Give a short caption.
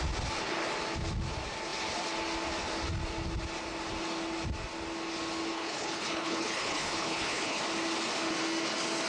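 Boeing 787 airliner's jet engines at takeoff thrust during the takeoff roll: a loud, steady rush of jet noise.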